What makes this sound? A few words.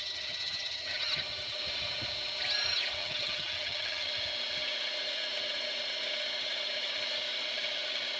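lathe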